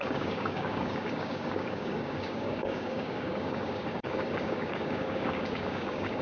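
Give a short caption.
Spiced papaya curry broth boiling in a pan: steady bubbling.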